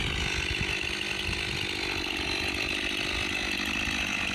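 Stihl two-stroke chainsaw idling steadily while held at the operator's side, not cutting.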